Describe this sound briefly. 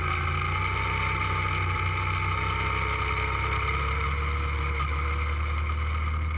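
Two-seater go-kart's engine running close up as the kart drives around the track, its pitch rising and falling with speed.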